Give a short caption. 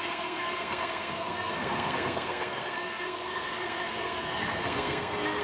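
Express trains running past at speed.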